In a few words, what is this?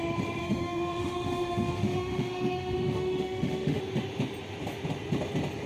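train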